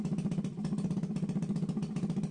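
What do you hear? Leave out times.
Suzuki Raider 150's single-cylinder four-stroke engine running steadily at a constant speed, without revving, on a Walbro 28mm carburettor fed with petrol from a bottle.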